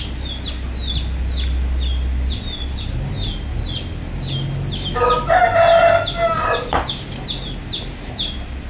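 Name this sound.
rooster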